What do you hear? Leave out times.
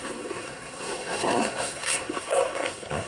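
Handling noises: a few short, sharp snaps and clicks.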